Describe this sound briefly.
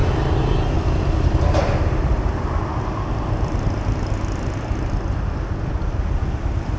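Street traffic noise: vehicles running by with a steady low rumble.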